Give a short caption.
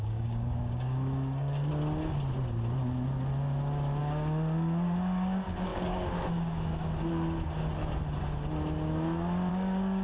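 Peugeot 205 GTI Mi16's 16-valve four-cylinder engine heard from inside the car under hard rally driving.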